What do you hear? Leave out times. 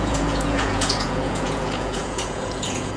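Several kittens crunching and chewing dry kibble from a shared bowl: a steady run of small, irregular clicks and crunches.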